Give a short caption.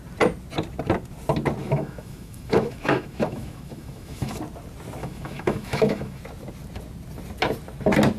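Plastic refrigerator ice container knocking and clicking against the ice-crusher housing as it is set down over the auger and worked into place: an irregular series of short knocks.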